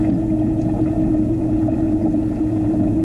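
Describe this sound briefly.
A bass boat's livewell pump running steadily with water flowing.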